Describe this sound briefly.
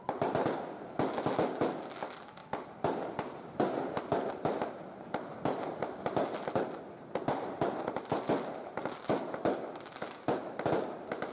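Fireworks going off in a dense, continuous barrage.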